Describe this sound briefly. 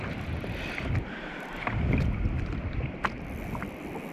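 Wind buffeting the microphone in gusts over choppy sea, with water lapping against the kayak's hull and a few sharp clicks.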